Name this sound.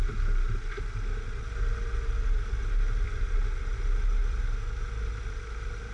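car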